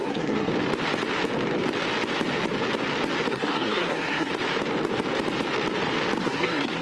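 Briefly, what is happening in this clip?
Fireworks display: a dense, continuous barrage of bangs and crackle from aerial shells and rising comets.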